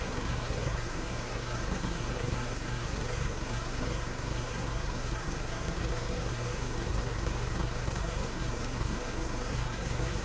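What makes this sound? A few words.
diesel engine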